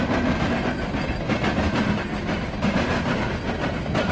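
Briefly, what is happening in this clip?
Steel coal hopper cars of a freight train rolling past, their wheels clacking in a steady rhythm over the rail joints.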